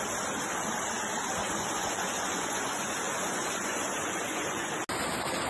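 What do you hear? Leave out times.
Steady rush of a rocky stream and small waterfall.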